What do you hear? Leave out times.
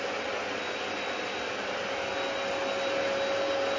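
Hoover PowerDash Pet carpet cleaner running, its motor giving a steady drone with a whine, the level slowly rising and falling.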